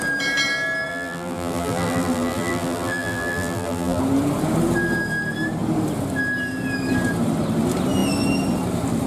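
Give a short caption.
A loaded Mitsubishi Fuso dump truck's diesel engine running as the truck moves slowly.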